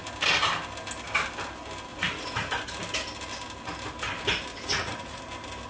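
A cat lapping at a thin trickle of tap water running into a stainless-steel sink; the water splashes and patters into the basin in soft, irregular ticks, one or two a second.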